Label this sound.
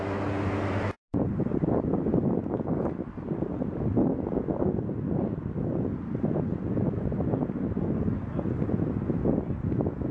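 bus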